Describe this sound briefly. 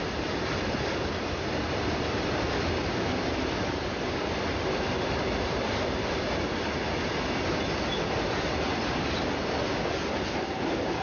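WDG-4 (EMD GT46MAC) diesel locomotive passing close.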